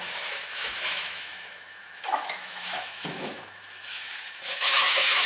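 Kitchen handling noises as a plastic bottle of cooking oil is brought over a stainless steel mixing bowl: soft rubbing and a few light knocks, then a louder rustling hiss for the last second or so.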